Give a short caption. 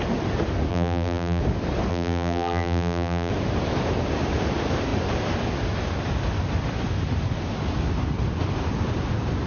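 Surf breaking and washing around the boat in the shallows, with wind buffeting the microphone.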